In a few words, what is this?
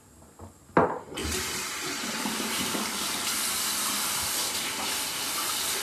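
water tap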